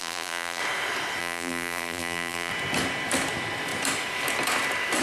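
A scattered series of light clicks and knocks as a Festool KA 65 Conturo edge bander is tilted down and settled into its stationary adapter plate, over a faint steady hiss.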